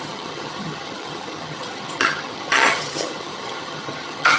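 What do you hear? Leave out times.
Ceramic soup spoon clinking and scraping against a ceramic bowl of congee while eating.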